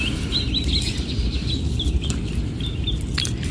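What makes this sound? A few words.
birds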